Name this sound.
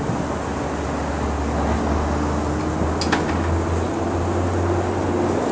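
engine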